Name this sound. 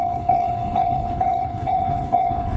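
crossing bell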